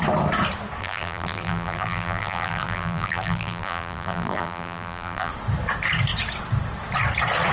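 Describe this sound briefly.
Hands swishing and rubbing yardlong beans in a plastic basin of water, with splashes and drips.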